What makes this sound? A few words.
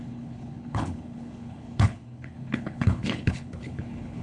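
basketball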